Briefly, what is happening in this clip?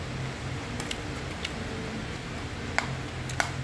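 Metal spatula tapping and scraping against a nonstick frying pan as fried rice is stirred, with irregular clicks.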